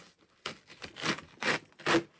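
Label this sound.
packing paper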